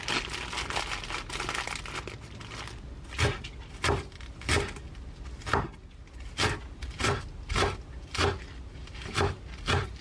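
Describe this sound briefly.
Kitchen knife chopping on a wooden cutting board in many sharp, irregular knocks, some in quick runs, as it cuts enoki mushrooms, garlic chives and a tomato.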